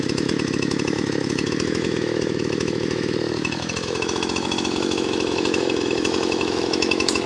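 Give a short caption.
Poulan Pro two-stroke chainsaw pull-started, catching after a few pulls and idling steadily.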